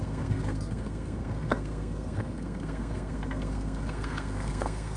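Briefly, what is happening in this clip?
JCB backhoe loader's diesel engine running steadily while its digging bucket scrapes and breaks through rocky ground, stones clattering and knocking against the steel bucket.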